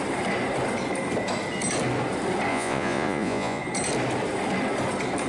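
Automatic chain-making machine running, a loud, steady mechanical clatter with sharp metallic clicks now and then as its tools bend wire into links.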